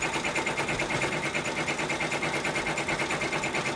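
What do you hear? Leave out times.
Ricoma multi-needle embroidery machine running at speed, a fast even stitching rattle as it tacks down chunky chenille yarn.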